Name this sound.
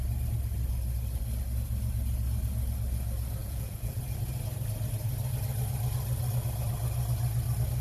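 car engine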